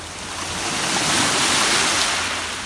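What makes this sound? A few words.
sea waves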